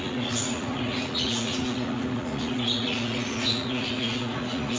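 Irregular short, high chirps from small animals, over a steady low hum.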